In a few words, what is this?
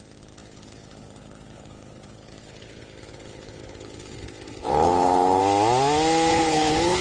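chainsaw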